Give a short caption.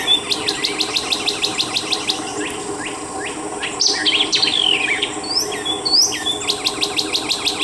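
Songbirds singing: runs of repeated down-slurred whistles and fast trills, over a steady high insect drone.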